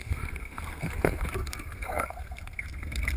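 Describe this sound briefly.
Water sounds heard through a submerged camera while snorkeling: a low, muffled rumble of water moving against the camera, with scattered clicks and crackles.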